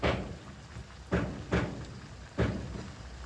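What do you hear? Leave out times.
A metal ladle stirring food frying in oil in a steel wok: clusters of sharp scrapes and knocks of the ladle against the pan over a steady sizzle, with short pauses between bouts of stirring.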